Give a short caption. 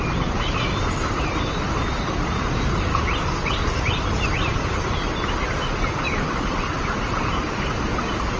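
Outdoor ambience: many short bird chirps over a steady background hiss.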